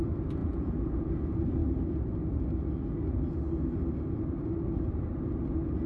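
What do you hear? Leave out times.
Steady road and engine noise inside a car's cabin while cruising on a highway at about 80 km/h: a constant low rumble with a steady hum.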